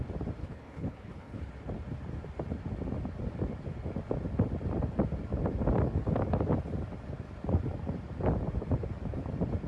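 Wind buffeting the microphone on the open deck of a moving river ferry, in loud, uneven gusts that swell around the middle, over the low running noise of the ferry.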